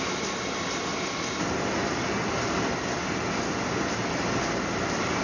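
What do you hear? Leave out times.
Rotogravure printing press running: a loud, steady machine noise of rollers and drives.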